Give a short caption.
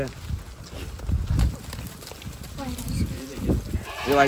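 Sojat goats bleating in a pen.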